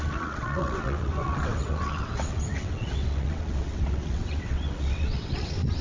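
Outdoor background: faint bird chirps and distant voices over a steady low rumble, with one dull thump about five and a half seconds in.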